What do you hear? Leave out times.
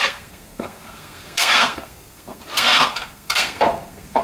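A drywall taping knife scraping joint compound, on the drywall and against the edge of a mud pan. It goes in short, irregular strokes.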